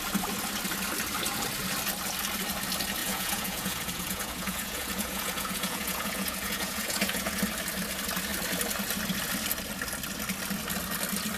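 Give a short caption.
Steady rush of water splashing into a koi holding tank, with a low steady hum underneath.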